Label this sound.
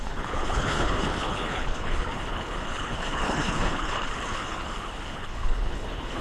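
surf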